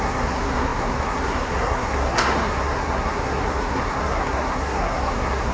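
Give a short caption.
Steady rumble of running engines and traffic, with a faint low hum underneath.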